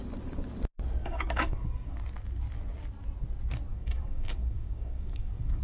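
Close-miked eating of soft cream crepe cake: a metal fork clicking lightly a few times, with quiet mouth sounds over a low steady hum, and a brief dropout about half a second in.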